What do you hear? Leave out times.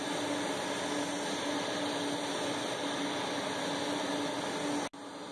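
Bombardier CRJ regional jet's twin rear-mounted turbofan engines running steadily while taxiing: a constant whine over a broad rush. The level briefly drops and recovers several times.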